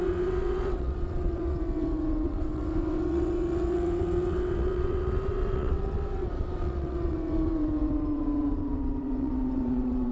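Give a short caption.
BMW S1000RR's inline-four engine heard from onboard while riding. The revs climb and fall repeatedly as the throttle is worked.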